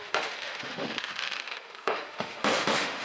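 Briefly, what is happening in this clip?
Aerial fireworks shells bursting in a string of loud bangs, with crackling between them.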